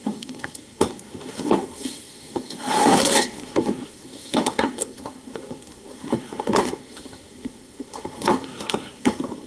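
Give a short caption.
Plastic clicks and taps of a pick working the catches of a GM PCM harness connector's clear plastic cover, in irregular single clicks.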